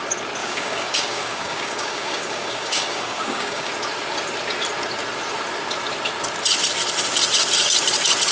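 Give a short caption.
Forcipol grinder-polisher wheel spinning wet under running water, with a steady faint hiss.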